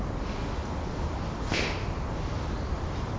Berlin Wall of Sound, Albrechts-Teerofen 120909
Germany